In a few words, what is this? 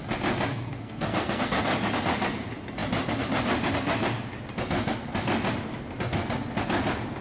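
freight train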